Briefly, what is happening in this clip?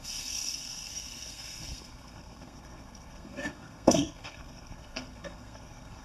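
Chicken stew simmering in a frying pan on the stove.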